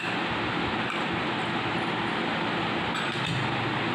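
Steel spoon and steel bowls clinking as boiled peas are tipped from a small steel bowl into a large steel mixing bowl: a few light clinks, a cluster of them near the end, over a steady background hiss.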